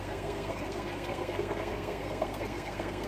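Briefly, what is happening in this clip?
Aquarium water trickling steadily from the tank's filter circulation.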